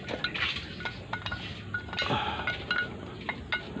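Light metal clinks and taps of hand tools against motorcycle engine parts. About a dozen sharp clicks, several leaving a short metallic ring; the loudest comes a little past halfway.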